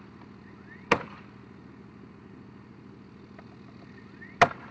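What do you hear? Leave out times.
Nails being driven into a wooden fence board and post.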